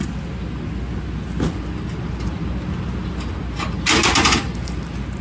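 A quick rattle of sharp clicks, lasting about half a second, as a red city bicycle is pushed off its two-legged kickstand: the stand and bike frame clattering as the bike comes down onto its wheels. Before it there are only a few faint ticks over a low, steady background hum.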